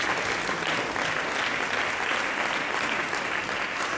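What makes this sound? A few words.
audience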